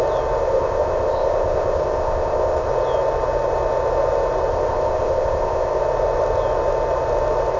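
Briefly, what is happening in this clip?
Steady static hiss with a constant thin tone underneath, the empty audio channel of an analog FPV video receiver.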